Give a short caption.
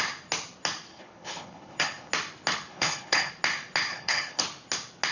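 Hand hammer forging a red-hot steel bar on a mild steel plate anvil.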